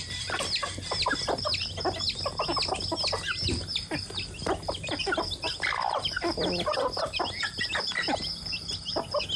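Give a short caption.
A flock of chickens clucking and calling, many short calls in quick succession, over a steady high-pitched whine.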